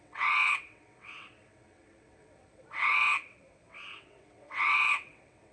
Chemin du Collet, Tourrette-Levens, France - Nocturnal Concerto of Frogs
Nocturnal concerto of common frogs by a swimmingpool in the Nice hinterland.
Set up: Tascam DR100 MK3 / Lom Usi Pro mics in ORTF.
France métropolitaine, France, 27 July, 00:30